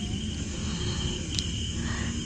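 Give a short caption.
A faint, steady high-pitched whine with a low hum beneath it and a few faint clicks. The scene's own sound, the women's singing and the pestle, is turned down almost to nothing.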